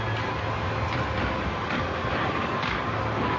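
Fireworks going off: a continuous rumble of bursts with four sharp bangs, about one a second.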